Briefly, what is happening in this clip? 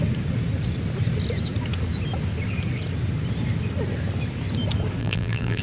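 Pond water sloshing and lapping around a person wading chest-deep and groping along the bottom by hand, with small scattered splashes over a steady low rumble.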